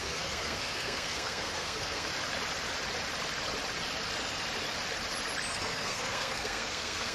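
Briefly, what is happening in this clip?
Steady rushing of running water, with a few faint ticks.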